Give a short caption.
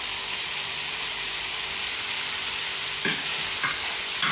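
Ground beef, carrots and green bell pepper sizzling steadily in a nonstick frying pan.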